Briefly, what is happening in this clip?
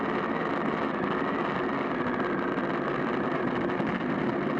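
Motorcycle engine running at low speed while riding over a grassy track, steady with its pitch wavering a little as the throttle changes.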